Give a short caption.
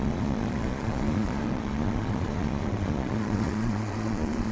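A small fishing boat's outboard motor running at a steady cruising speed, a constant hum, with wind buffeting the microphone and choppy water rushing against the hull.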